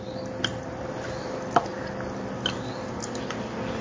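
Half and half being poured into glasses of root beer and rum: a quiet, steady liquid pour with a few faint clicks scattered through it.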